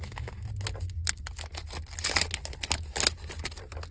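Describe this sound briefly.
Foil Pokémon card booster pack being torn open by hand, the wrapper crackling and crinkling in irregular bursts.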